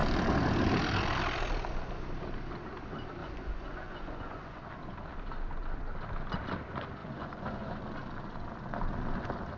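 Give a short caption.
Downhill mountain bikes rolling past on a dirt forest trail: knobby tyres crunching over the dirt with the rattle and clatter of the bikes.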